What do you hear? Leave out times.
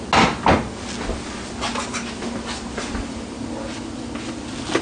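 Two sharp knocks in a kitchen.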